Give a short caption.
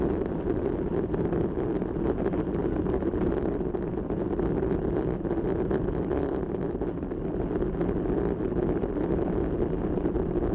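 Steady wind rush buffeting the microphone of a camera riding on a moving vehicle, over the even running noise of the vehicle.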